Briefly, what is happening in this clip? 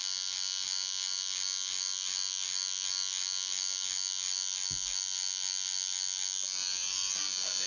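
Electric tattoo machine buzzing steadily while tattooing skin on the head.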